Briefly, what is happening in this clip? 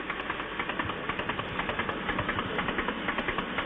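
Ampex TM2 magnetic tape drives of a LEO III computer clattering.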